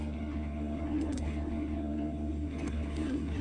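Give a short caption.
Excavator's diesel engine and hydraulics running steadily under load with a constant hum, as its hydraulic pulverizer crushes reinforced concrete. Many sharp cracks and snaps of breaking concrete are scattered throughout.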